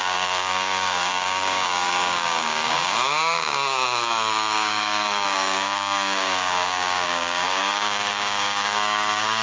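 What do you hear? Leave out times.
Vintage two-stroke chainsaw running at full throttle while cutting through a log.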